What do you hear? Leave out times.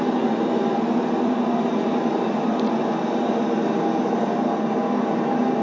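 An audio recording played back over courtroom speakers: a steady, even rumble of noise with a low hum and no voices.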